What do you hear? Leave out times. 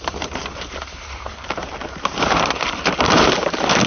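Plastic fertilizer sacks rustling and crinkling in irregular bursts as empty sacks are handled and folded.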